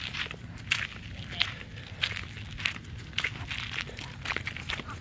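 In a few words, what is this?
footsteps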